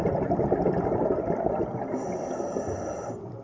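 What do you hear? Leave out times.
Scuba diver exhaling through a regulator.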